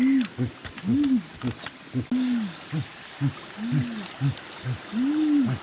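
A person making a string of low, ape-like hoots and grunts, some drawn out into rising-and-falling 'ooh' calls, others clipped, a few each second. Under them runs a steady, high-pitched insect drone.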